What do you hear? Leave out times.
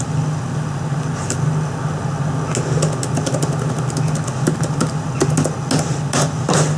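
Typing on a computer keyboard: light, scattered key clicks.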